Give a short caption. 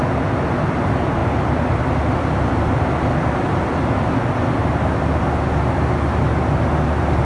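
Airliner cabin noise: the steady low drone of the jet engines and airflow heard from inside the passenger cabin, unchanging throughout.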